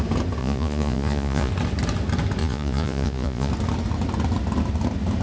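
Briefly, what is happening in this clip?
Engines running with a steady, unchanging drone.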